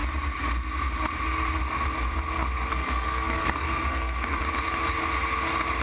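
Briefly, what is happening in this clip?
Tunnel-hull racing jet boat's engine running hard at race speed, heard from the cockpit.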